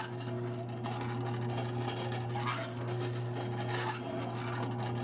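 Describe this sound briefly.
Clicks and knocks of the grater disc and hinged hopper of a Royal SKS vegetable processor being handled.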